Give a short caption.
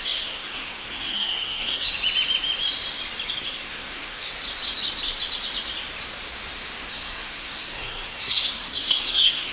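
Birds chirping and singing, many short high calls and a few quick trills throughout, over a steady low hiss.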